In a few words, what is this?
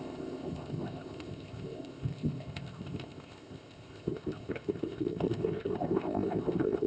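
water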